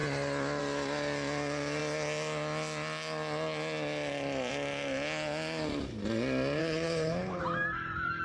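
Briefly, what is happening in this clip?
Off-road race vehicle's engine running hard at high revs as it comes past close and slides through the dirt.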